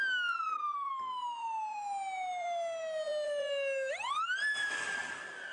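Ambulance siren wailing: a single tone that falls slowly over about four seconds, then sweeps quickly back up and begins to fall again. A rush of noise comes as the ambulance passes close by, about four seconds in.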